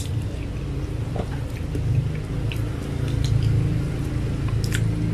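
A person chewing a mouthful of moist chocolate cake up close, with a few short sharp clicks, over a low steady hum.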